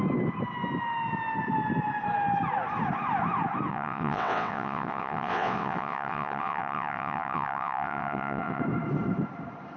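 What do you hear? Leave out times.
Several emergency vehicle sirens sounding at once, fast up-and-down sweeps overlapping with long tones that slide slowly down in pitch. A few sharp pops cut through.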